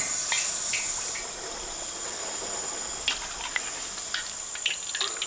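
Large pot of water at a rolling boil, bubbling steadily, with a splash as khinkali dumplings are dropped in at the start. From about four seconds in, short clicks as the dumplings are stirred in the pot. A faint steady high whine runs underneath.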